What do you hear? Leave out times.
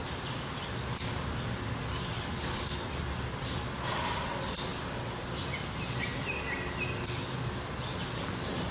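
Scissors snipping fabric.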